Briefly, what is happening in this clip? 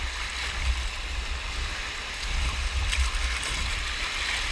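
Rushing, churning tidal white water around a sea kayak, with wind buffeting the microphone in low gusts.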